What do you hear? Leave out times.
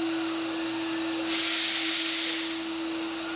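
CNC router machine sounds.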